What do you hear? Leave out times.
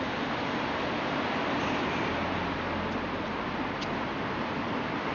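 Steady rushing vehicle noise.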